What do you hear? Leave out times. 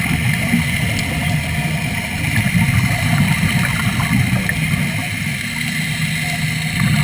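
Underwater sound picked up through a GoPro housing: divers breathing through surface-supplied hookah (third-lung) regulators.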